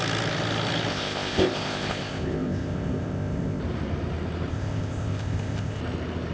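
Vintage farm tractor engines idling: first an Oliver row-crop tractor, then, from a little over one and a half seconds in, a lower and steadier rumble from a Farmall.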